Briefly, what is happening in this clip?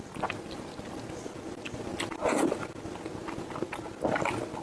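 Thick jajangmyeon noodles in black bean sauce being slurped up from chopsticks in short runs of quick slurps, with quieter chewing between the runs.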